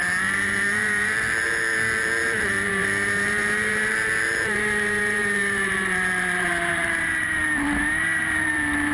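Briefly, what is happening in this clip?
Racing superbike engine at full race pace, heard onboard.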